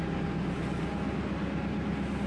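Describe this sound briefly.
TMR feed mixer wagon running as it lays feed along a barn feed bunk, a steady mechanical drone with a low hum.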